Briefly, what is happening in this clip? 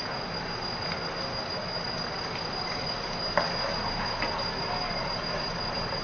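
Beaten eggs frying in hot oil in a non-stick wok.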